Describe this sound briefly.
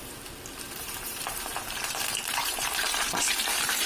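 Flour-coated long-arm octopus pieces deep-frying in a small pan of hot oil.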